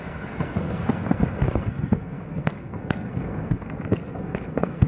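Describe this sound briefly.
Aerial fireworks display: a dense, continuous barrage of shell bursts.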